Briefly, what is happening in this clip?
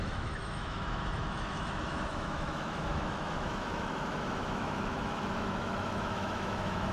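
Diesel engine of a John Deere tractor running steadily under load as it pulls a multi-row seed planter across the field, a continuous drone with a low hum.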